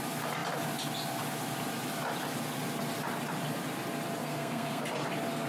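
Knife and fish handled on a plastic cutting board during filleting: several short taps and knocks, the loudest about half a second in, over a steady background hum.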